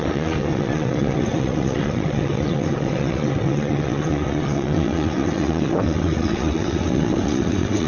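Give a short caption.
Car engine running with a steady low rumble.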